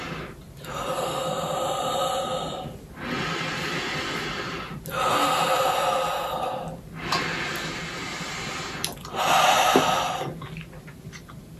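A person breathing slowly while holding a huge bubblegum bubble at the lips: five long, airy breaths of about two seconds each, back to back, stopping about three-quarters of the way through.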